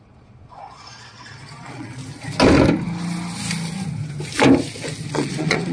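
Rustling and handling noise while moving through undergrowth beside an abandoned truck, with two loud thuds a couple of seconds apart and then a run of short knocks.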